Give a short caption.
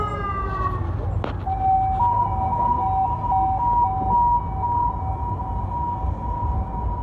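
Motorcade sirens.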